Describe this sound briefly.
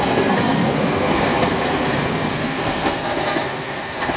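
Heritage first-generation diesel multiple unit running on the line: its diesel engines drone and its wheels click sharply over the rail joints, the noise building loud as it draws close.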